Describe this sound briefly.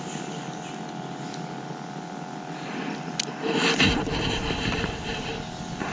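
An engine running steadily with an even hum, with a few brief louder noises over it.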